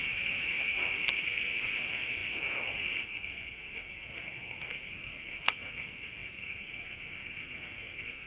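Dusk insect chorus, a steady high-pitched trilling that drops quieter about three seconds in, with two sharp clicks along the way.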